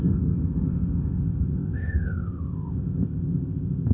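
CFMoto CForce 850 ATV's V-twin engine running at low, steady revs while the quad crawls over a rocky trail. About halfway through a single whistle-like note slides down in pitch for about a second.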